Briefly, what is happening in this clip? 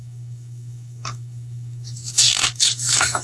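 Page of a paperback book being turned by hand.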